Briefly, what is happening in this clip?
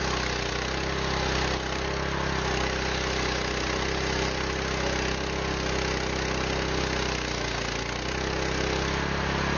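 Belt-driven table saw running continuously while its large circular blade rips a santol log into boards.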